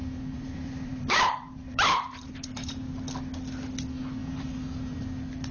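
Pembroke Welsh Corgi puppy barking twice, about a second in and again half a second later, at a small handheld electric massager that buzzes steadily while it runs and vibrates.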